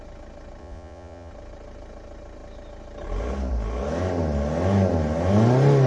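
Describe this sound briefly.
Volkswagen Jetta Mk5's 1.9 TDI (BKC) four-cylinder eight-valve turbodiesel idling.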